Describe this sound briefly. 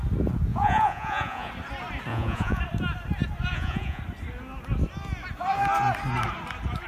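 Shouts and calls of players and spectators at a football match, coming and going throughout.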